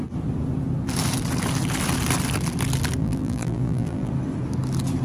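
Crinkling plastic wrap on a bag of white beech mushrooms as it is handled, loudest between about one and three seconds in, over a steady low hum.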